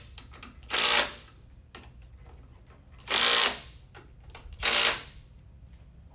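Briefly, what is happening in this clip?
Cordless driver running bolts down one after another, about a dozen short rattling bursts with pauses between them as it moves from bolt to bolt: the transmission oil pump being bolted down in a cross pattern for an even pull-down.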